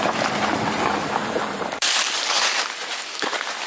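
Crunching on a gravel road strewn with dry leaves. About halfway in it gives way to a quieter outdoor hiss with a few light clicks.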